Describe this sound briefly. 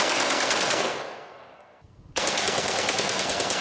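Fully automatic AK-47 firing 7.62×39 full metal jacket rounds.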